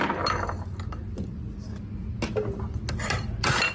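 A few sharp knocks and clinks of china plates and a marble mortar being handled and set down on a granite countertop, some with a short ring after.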